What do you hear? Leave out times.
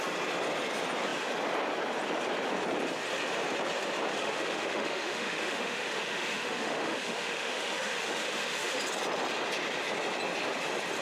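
Long freight train of empty hopper wagons rolling past close by: a steady rumble with wheels clacking over the rail joints throughout.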